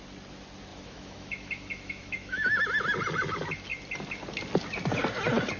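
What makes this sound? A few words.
horse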